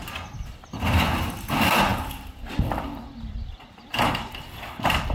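Roofing work on corrugated metal sheets: about five short knocks and rustles at irregular intervals, from the metal sheets and plastic sheeting being handled and shifted.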